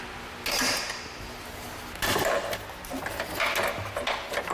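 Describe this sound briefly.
Plastic wire-harness clips and an electrical connector on a car's ABS sensor wire being unclipped and unplugged by hand: irregular sharp clicks and knocks.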